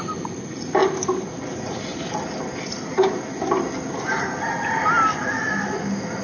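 Short high animal calls, then one held call of about a second and a half after the middle, over outdoor background noise, with two sharp knocks about a second and two and a half seconds in.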